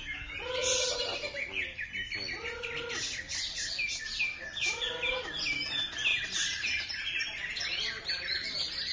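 Several caged green leafbirds (cucak ijo) singing at once: a dense, unbroken run of fast, high chirps and trills. A lower call repeats about every two seconds.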